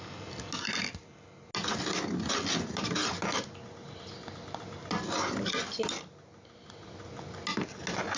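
Steel spoon stirring custard in a metal saucepan, scraping and clinking against the pan's sides and bottom in several bouts with short pauses.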